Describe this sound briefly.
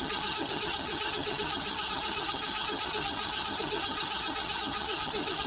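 Holden 173 red straight-six engine turning over on its starter motor in a steady, even rhythm without firing, the carburettor still not getting fuel after the car sat for six years.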